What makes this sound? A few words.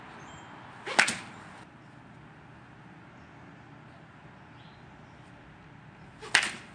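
baseball bat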